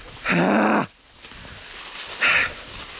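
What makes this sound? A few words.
human grunt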